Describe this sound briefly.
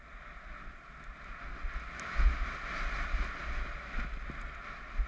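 Downhill mountain bike running fast over a rocky gravel trail, heard through a helmet-mounted GoPro: tyres on loose stones and the bike rattling over rocks, with wind buffeting the microphone in irregular low thumps.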